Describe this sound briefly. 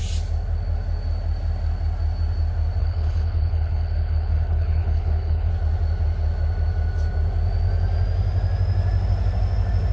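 Short passenger train running at the station.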